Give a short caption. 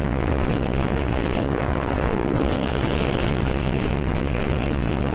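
Steady rush of wind buffeting the microphone of a motorcycle riding a dirt road, with the bike's running noise and tyres on gravel mixed in underneath.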